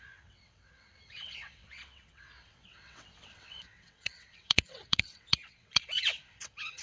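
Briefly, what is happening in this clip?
Indian ringneck parakeets calling.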